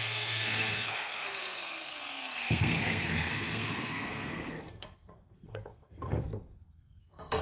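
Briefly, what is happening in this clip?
Angle grinder with a cut-off wheel cutting into the copper windings of an electric motor stator. Its pitch drops and recovers several times as the wheel is pressed into the work.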